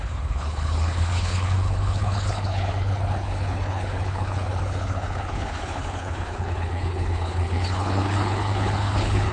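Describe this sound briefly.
Komatsu crawler bulldozer's diesel engine working under load while pushing soil.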